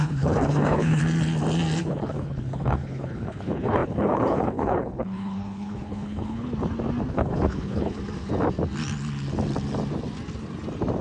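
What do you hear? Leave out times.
Off-road race car's engine running hard as it drives along the track, its note rising and falling through the gears. Wind buffets the microphone.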